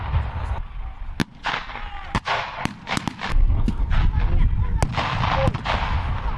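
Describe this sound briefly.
Battle gunfire from blank-firing weapons: a rapid, irregular stream of shots with heavier pyrotechnic blasts among them.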